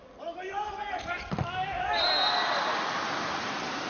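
A volleyball being hit hard twice in quick succession about a second in, the spike and the ball striking, amid voices in an arena. A crowd then cheers loudly from about halfway through as the point is won.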